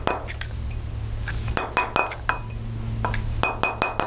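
Plastic mallet lightly tapping a sterling silver ring on a steel ring mandrel, to shape the freshly annealed ring into a true round. Short, bright metallic clinks come in quick groups of three or four, about three groups in all.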